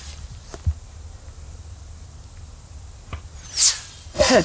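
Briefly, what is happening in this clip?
Subsonic 8.6 Blackout bullets passing close overhead.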